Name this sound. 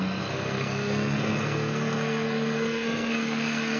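tractor engine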